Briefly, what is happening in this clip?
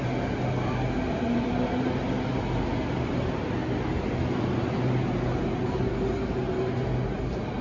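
Beijing Subway Line 5 train running along the platform behind the platform screen doors.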